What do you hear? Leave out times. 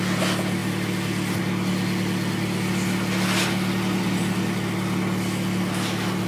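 Acura Integra's engine idling steadily through a Monza Pacesetter exhaust with a DC Sports tip, a low, even drone with no revving.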